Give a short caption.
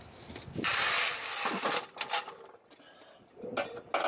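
A gloved hand working at a van's rear shock mount.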